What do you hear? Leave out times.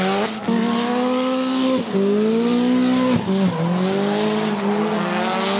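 Hyundai Genesis Coupe drift cars sliding in tandem: engines revving up and down over and over, with tyre squeal and skidding.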